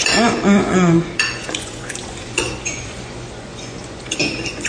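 A few sharp clinks of cutlery against dishes, spaced out over several seconds, with a short voiced murmur near the start.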